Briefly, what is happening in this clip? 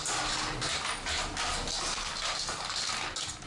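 Metal spoon stirring chopped food in a stainless steel bowl, with rapid, irregular clinks and scrapes of metal on metal.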